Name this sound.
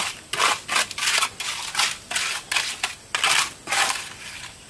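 trowel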